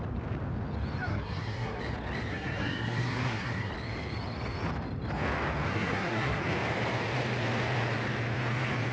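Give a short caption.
Wind buffeting the microphone as an Inmotion V11 electric unicycle is ridden fast over a gravel trail.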